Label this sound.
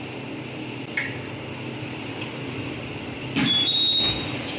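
knocking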